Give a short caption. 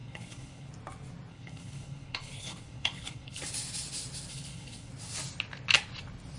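Wooden chopsticks tossing rice noodles in a thick red chili sauce in a ceramic bowl: soft wet squishing and rubbing, with light clicks of the chopsticks against the bowl.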